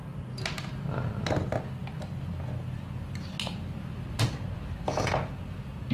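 Irregular short clicks and clinks of a small hand tool and fingers handling a television's circuit board and metal chassis during repair, about six in all, over a steady low hum.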